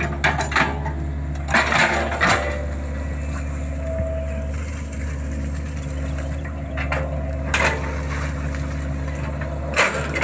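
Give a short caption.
Small hydraulic excavator's diesel engine running steadily under load while it digs.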